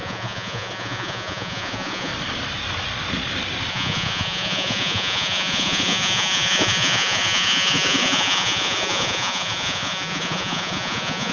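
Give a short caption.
Model railway train running along the track.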